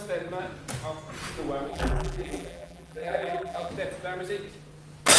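Children's voices chattering in a large hall, then near the end a single loud, sharp crack that rings out briefly.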